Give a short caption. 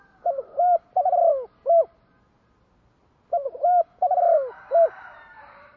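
Caged decoy spotted dove cooing.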